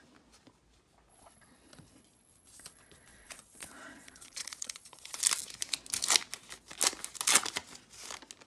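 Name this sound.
card pack wrapper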